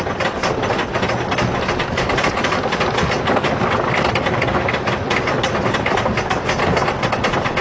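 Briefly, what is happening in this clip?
Wooden roller coaster train hauled up the lift hill by its chain, a steady rapid clatter of the lift chain and the anti-rollback clicking under the cars.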